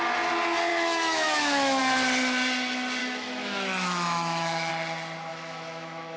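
Group C sports-prototype race car driving past and away, its engine note dropping in pitch twice, then holding steady and fading.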